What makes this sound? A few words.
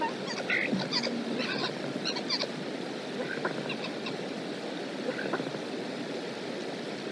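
bird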